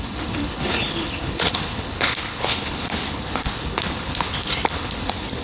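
A run of sharp clicks: two loud ones about one and a half seconds in, then fainter ones coming faster and faster until they blur into rapid ticking near the end.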